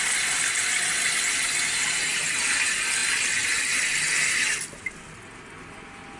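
Kitchen tap water running through a faucet-mounted filter attachment and splashing into a plastic filter container, a steady hiss that cuts off suddenly about five seconds in as the tap is turned off.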